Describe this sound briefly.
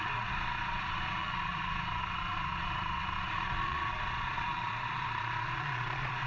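Motorcycle engine running at road speed, with wind and tyre noise.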